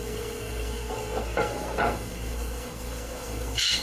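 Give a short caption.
A low steady hum, with a handful of short, sharp knocks and clicks.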